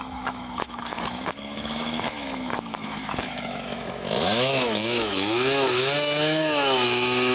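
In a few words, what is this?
model airplane engine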